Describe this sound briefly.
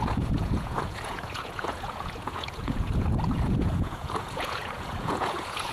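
Choppy river water slapping and splashing against an inflatable stand-up paddleboard and its paddle as it is paddled along.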